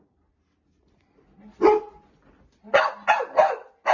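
A dog barking: one bark about two seconds in, then four quick barks in a row near the end.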